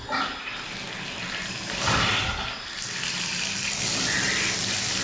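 Water running from a wall-mounted bath mixer spout into a bathtub, starting suddenly as the lever is opened, with a brief louder gush about two seconds in before settling into a steady flow.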